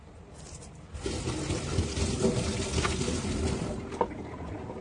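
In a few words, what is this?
tap and knife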